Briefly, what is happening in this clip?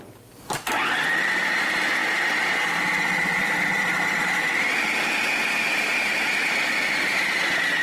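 A little water is poured into the feed tube.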